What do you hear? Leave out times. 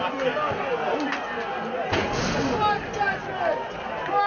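Football players and a small crowd of spectators shouting and calling out on an open pitch.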